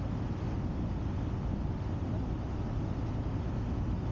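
Steady, loud rushing noise with a flickering low rumble, from wind buffeting the microphone of a camera held above a sailboat under way.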